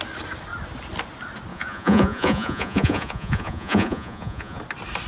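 Aluminium cookie-sheet tray knocking and clattering as it is handled and slid into a wooden screened bottom board. A few irregular sharp knocks, the loudest a little past one and a half seconds in.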